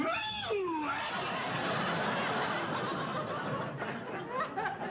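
A man's drawn-out exclamation, rising and then falling in pitch, followed by a studio audience laughing at length, the laughter thinning out near the end.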